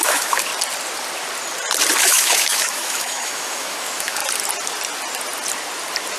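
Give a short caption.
Shallow river water running over stones.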